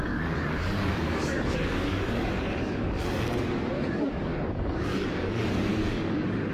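Alta Redshift electric dirt bike racing around an indoor dirt track, heard from the rider's helmet camera: a steady wash of wind and track noise, with a faint motor whine rising and falling with the throttle.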